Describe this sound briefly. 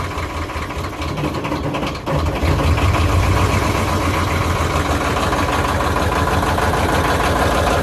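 Cold four-cylinder diesel engine of a 20 kVA emergency generator running fast.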